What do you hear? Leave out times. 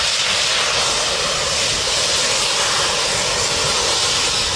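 Steam locomotive letting off steam: a loud, steady hiss that comes in suddenly and holds without a break.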